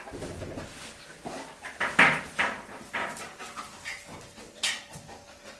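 German Shepherd detection dog panting and moving about as it searches, with a string of short irregular noises that are loudest about two seconds in.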